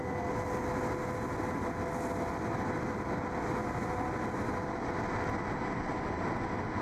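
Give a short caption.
CAT 660 water truck running while its PTO-driven water pump sprays from the spray heads: a steady loud rush of engine and spraying water, with faint steady whining tones over it.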